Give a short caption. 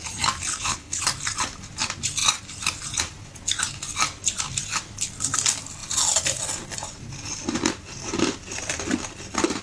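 Crushed ice being bitten and chewed: rapid, continuous crunching and crackling of hard ice chunks.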